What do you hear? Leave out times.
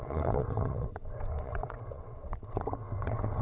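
Muffled water sloshing and gurgling around a GoPro camera housing held at and just under the sea surface by a swimming snorkeler, with a heavy low rumble and frequent sharp knocks and splashes.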